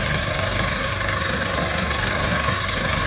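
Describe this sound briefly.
MWG 6500 diesel welding generator running steadily with a knocking diesel clatter while powering stick welding. The hiss and crackle of the welding arc mix in.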